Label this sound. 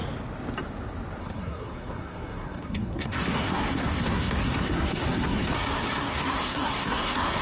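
car starter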